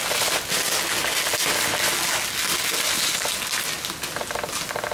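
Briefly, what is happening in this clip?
Bubble wrap crinkling and crackling in the hands as a small camera is unwrapped from it.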